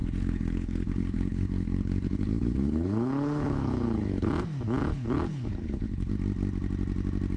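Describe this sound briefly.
Kawasaki Z750's inline-four idling through a Delkevic carbon slip-on exhaust, revved in short throttle blips several times, each rising in pitch and falling back to a steady idle.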